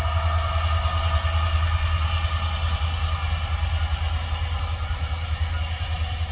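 A freight train rolling past with a steady, loud low rumble. Some higher steady tones above the rumble fade away over the first few seconds.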